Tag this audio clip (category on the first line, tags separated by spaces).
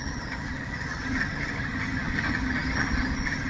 Soundscapes > Nature
raspberry-pi natural-soundscape